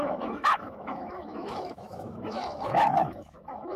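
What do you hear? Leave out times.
A pack of pit bull puppies growling and barking in play as they tug and bite at a dangled cloth.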